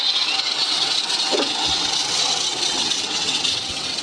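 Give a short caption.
A tube-well engine being spun over through a belt from a bicycle wheel, its pulleys and belt making a steady mechanical running noise with some rattle.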